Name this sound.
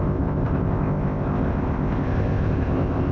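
motorcycle engine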